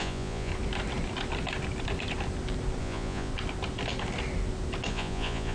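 Computer keyboard keys being typed in short irregular bursts of clicks, with a pause of about a second midway, as commands are typed into a command prompt.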